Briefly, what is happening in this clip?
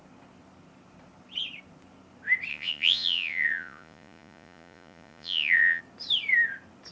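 English budgie (budgerigar) chirping and warbling: clusters of short chirps that sweep up and down.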